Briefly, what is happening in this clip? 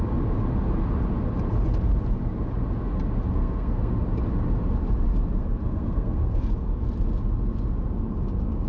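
Car driving along a road, with a steady rumble of engine and tyres heard from inside the cabin.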